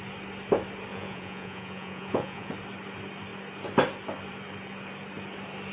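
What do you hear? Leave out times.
A stirring utensil knocking against the side of a saucepan as porridge is stirred. There are about a dozen uneven knocks, three of them much louder than the rest, over a steady low hum.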